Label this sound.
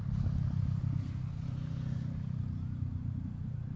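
engine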